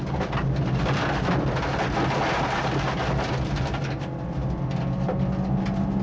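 Peugeot 205 1.9 rally car's four-cylinder engine running at fairly steady revs, heard from inside the cabin under a dense hiss with many sharp ticks and rattles through it.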